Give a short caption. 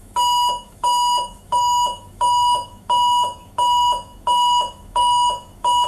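400-watt electrosurgical unit in monopolar cut mode.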